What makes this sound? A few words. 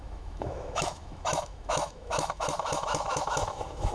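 airsoft gun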